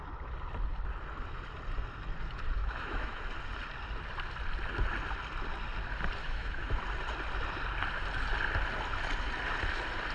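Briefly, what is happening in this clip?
Kayak paddle strokes and river water washing along the bow and hull of a kayak under way.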